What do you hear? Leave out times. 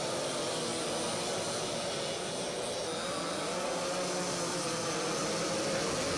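A pack of dirt racing karts' small engines buzzing together, several pitches rising and falling over one another as the karts run through a turn.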